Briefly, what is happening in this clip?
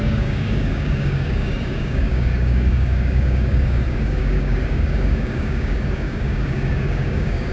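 Volvo D8K six-cylinder diesel engine of an articulated city bus running under way, heard inside the passenger cabin as a loud low rumble with road noise. The rumble swells and eases a few times.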